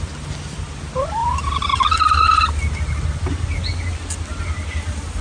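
A single drawn-out animal call about a second in, rising in pitch and then held, lasting about a second and a half.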